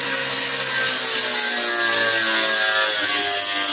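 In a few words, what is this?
angle grinder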